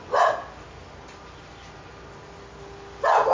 寮北巷, Houliao - in the Little Village
Chicken sounds, Dogs barking, Birdsong, Distant factory noise, Zoom H6